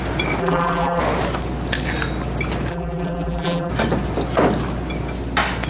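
Fork clinking and scraping on a china plate during eating, with scattered small clinks and knocks of dishes.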